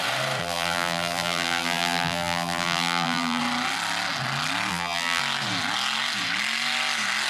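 Lifted mud truck's engine revving hard, its pitch rising and falling again and again as the throttle is worked, with several quick drops and rises near the end, over the hiss of tyres churning through mud.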